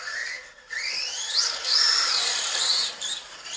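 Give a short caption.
Small brushless RC motor (a Racerstar 2845 5900kv on 2S LiPo) in a short course truck, whining up and down in pitch over and over as the throttle is worked. The whine breaks off briefly a few times when the throttle is let off.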